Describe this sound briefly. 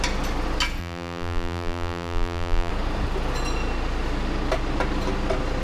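John Deere tractor's diesel engine running steadily, with a few short clicks over it.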